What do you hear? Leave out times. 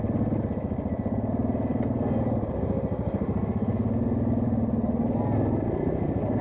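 Quad bike (ATV) engine running through changing throttle on a rough trail, its pitch rising and falling.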